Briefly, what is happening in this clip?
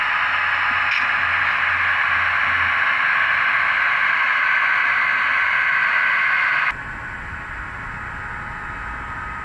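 HO-scale model train running along the track: a steady hiss from the wheels and motors.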